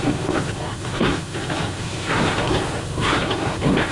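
Soft clicks and rustling as a radiator pressure tester's adapter and hose are handled and fitted onto a radiator filler neck, with one sharper click about a second in.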